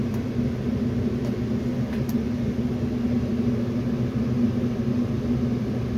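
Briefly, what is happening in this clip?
Steady machine hum, a constant low drone from workshop equipment running, with a few faint clicks.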